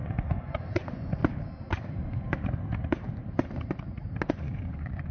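Aerial fireworks going off: a string of sharp, irregular bangs from shells launching and bursting, about two a second, over a low rumble.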